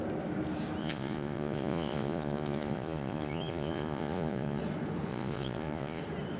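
Four electric motors and propellers of a large-scale Hercules model airplane droning steadily, with several steady low tones.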